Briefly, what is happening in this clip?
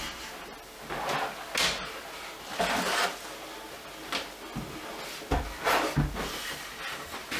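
Scattered knocks and bumps of new wooden furniture being handled and set down.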